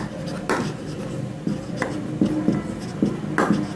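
Marker writing on a whiteboard: scratchy strokes with several sharp taps as the tip meets the board.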